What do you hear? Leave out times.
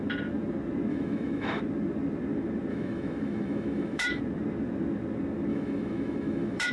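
Hammer blows on hot steel over a Hay Budden anvil.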